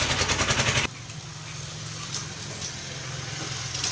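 A loud, rapid rattle cuts off suddenly about a second in. After it a low steady hum remains, with faint rustling of paper being folded by hand.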